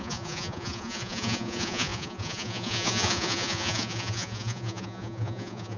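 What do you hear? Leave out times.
Footsteps of a person walking along a concrete footpath.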